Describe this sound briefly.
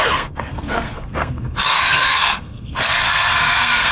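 Huina 1592 RC excavator's small electric gear motors whining in repeated stop-start bursts as the arm and bucket dig, the pitch sliding up and down with the load.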